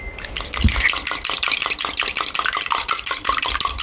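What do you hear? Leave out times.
An egg cracked with a sharp tap on the rim of a china teacup.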